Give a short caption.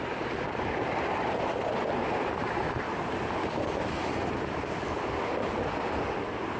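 GO Transit bilevel passenger coaches rolling past on the rails: a steady rumble of wheels on track that swells a few times, mixed with wind on the microphone.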